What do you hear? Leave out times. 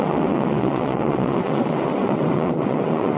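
Steady rushing roar of a brook in flash flood, with muddy floodwater pouring fast over its banks.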